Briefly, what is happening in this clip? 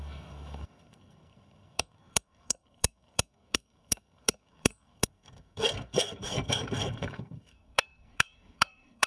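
Hammer knocks seating an axe head on its wooden handle and driving in the wedge that locks it.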